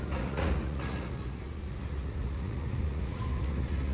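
Heavy truck's diesel engine running as it pulls forward, a steady low rumble. Near the start come two short hisses of air about half a second apart.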